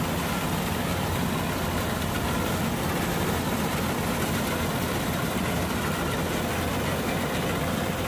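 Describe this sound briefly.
Diesel engine of a Kubota DC-105X combine harvester running steadily at a constant speed, a loud, even drone with a deep hum.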